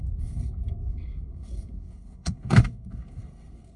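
Car cabin rumble from the engine and road, dying away gradually as the car slows. Two sharp clicks come close together about two and a half seconds in.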